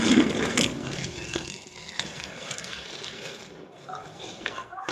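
Inline skate wheels rolling on rough asphalt: a steady gritty hiss, loudest at the start and fading over the next few seconds as the skater moves away. A few light taps near the end.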